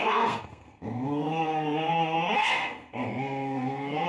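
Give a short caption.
A dog growling in long, wavering, drawn-out growls, a play-threat display at another dog.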